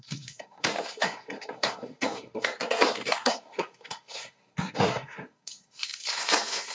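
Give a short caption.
Hockey card packs being torn open, their wrappers crinkling and the cards rustling, in irregular bursts.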